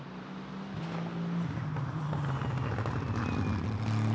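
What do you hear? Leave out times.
Aston Martin Vantage GT3's Mercedes-AMG 4.0-litre twin-turbo V8 racing past at speed.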